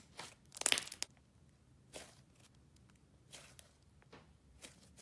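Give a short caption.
Thick icing-and-clay slime being folded and squeezed in the hands, giving sticky sharp clicks and crackles in uneven bursts.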